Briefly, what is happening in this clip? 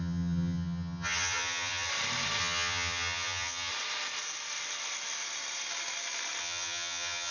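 Angle grinder grinding excess weld off the joints of a fabricated steel-tube intake manifold.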